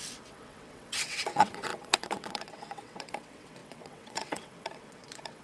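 Scattered light clicks and taps of a brass oval lock cylinder, its parts and a pin tray being handled and set down on a desk mat, the loudest knock a little under one and a half seconds in.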